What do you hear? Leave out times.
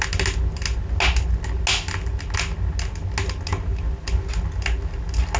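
Wood fire crackling in a wood stove.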